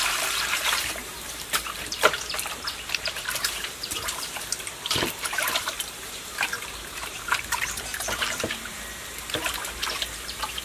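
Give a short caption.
Hands washing chunks of raw pork in water in a metal bowl: sloshing, trickling and splashing, with small clinks against the bowl.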